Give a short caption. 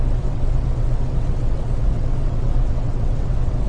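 Cabin noise of a Fiat Panda 4x4 on the move: its TwinAir two-cylinder turbo engine running at steady revs under road rumble, one even low drone that does not change.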